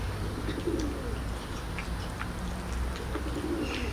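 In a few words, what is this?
pigeon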